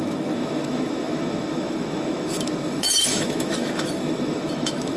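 Small metal pieces handled on a stainless steel table: a few faint clicks, then one short, loud metallic clink about three seconds in, over a steady low hum.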